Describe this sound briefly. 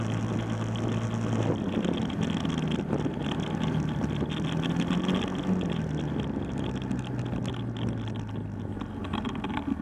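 Four-wheeler (ATV) engine running under way, a steady hum.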